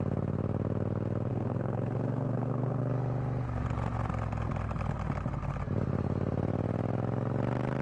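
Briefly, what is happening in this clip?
Yamaha XSR700's parallel-twin engine running through an Akrapovic carbon full exhaust with the dB killer fitted, heard under way.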